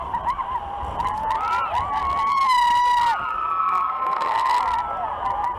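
Several riders screaming and yelling together on a spinning thrill ride in motion, with one long high scream about two seconds in, over a low rumble.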